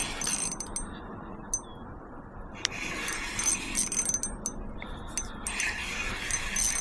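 Spinning reel being cranked in spells while a hooked bass is played in, its gears whirring, with scattered sharp ticks over a steady low rumble.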